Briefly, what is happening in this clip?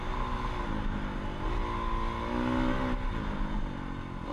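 Dirt bike engine running, its pitch rising and falling again and again as the throttle is opened and closed, with several sharp revs.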